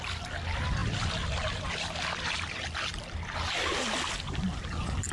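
Water swishing and splashing at the boat's side as a lure is swept through a figure-eight with a large muskellunge following it, with a louder swirl about three and a half seconds in. A steady low hum runs underneath.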